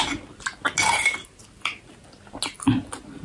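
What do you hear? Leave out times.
Close-up eating sounds: chewing and wet mouth noises from spoonfuls of lomi noodle soup, with a metal spoon clinking and scraping on a ceramic bowl. The sounds come in short, irregular bursts.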